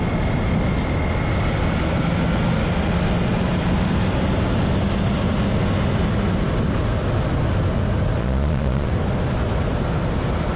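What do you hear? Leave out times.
Motorcycle running steadily at road speed, its engine drone mixed with a constant rush of wind.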